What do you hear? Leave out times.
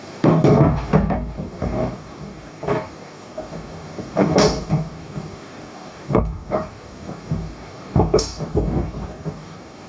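Caulking gun worked by hand.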